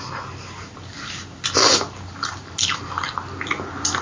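Snow crab shell being picked apart and eaten: small clicks of shell and chewing, with one loud short burst just under two seconds in.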